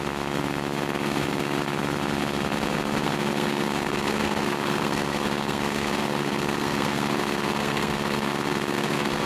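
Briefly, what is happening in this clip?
Stearman biplane's radial engine and propeller droning steadily in level flight, with airflow rushing over a microphone mounted out on the wing.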